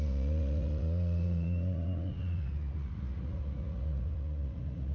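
Car engine accelerating, its pitch rising steadily for about two seconds, then falling off abruptly. After that it runs on at a lower, rougher note.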